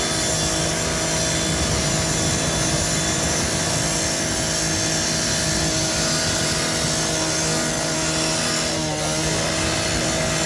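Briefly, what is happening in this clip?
Handheld power cutter running steadily as it cuts into the sheet-metal side of a garbage truck's body, throwing sparks.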